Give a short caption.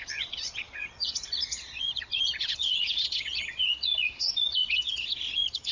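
Many small birds chirping and twittering: rapid, overlapping high calls.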